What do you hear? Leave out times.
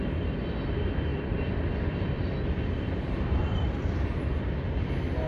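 Freight train cars rolling past on the rails: a steady rumble of wheels on track, with a faint high wheel squeal now and then.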